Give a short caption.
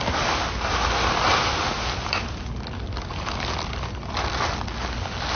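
Close rustling and scraping from hands handling a phone right at its microphone, irregular.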